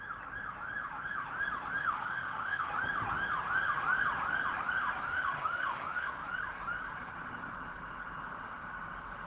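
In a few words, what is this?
siren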